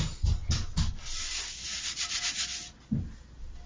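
Paper towel rubbing the inside of a cast iron skillet dry, in quick repeated scraping strokes. The wiping stops about three seconds in.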